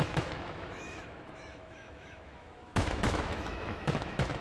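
Aerial fireworks shells bursting in a series of sharp bangs: two in quick succession near the start, a rapid cluster about three seconds in, and two more near the end.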